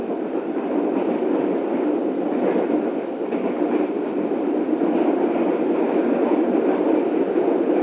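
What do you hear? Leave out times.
Steady running noise of a passenger train coach heard from inside, the rumble of wheels on rails with faint clicks over rail joints.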